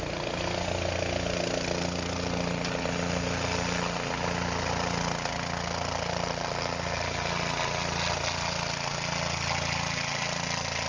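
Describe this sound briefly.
Bell 206 helicopter approaching and coming down to land, its single turbine and rotor running steadily with a pulsing low throb.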